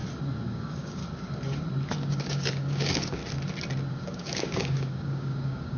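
Crinkling of a foil cheese-portion wrapper being unwrapped and handled by hand, in several short rustling bursts.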